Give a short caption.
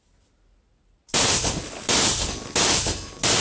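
Short-barrelled AK-205 (5.45 mm, 7N6 cartridge) firing through a TGP-A suppressor.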